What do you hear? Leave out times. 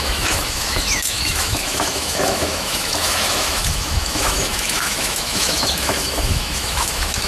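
Hands rubbing and squeezing spice paste into the skin of a raw whole chicken on a wooden board: irregular wet slaps, squelches and sharp little clicks.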